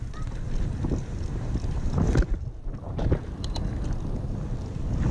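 Wind buffeting the microphone of a camera on a mountain bike rolling along a paved road, a heavy steady rumble. Scattered knocks and rattles from the bike come through, the loudest about two and a half seconds in and again near the end.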